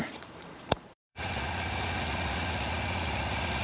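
A 32-inch walk-behind lawn mower's engine running steadily, starting abruptly about a second in. Before it, a brief burst of noise and a sharp click.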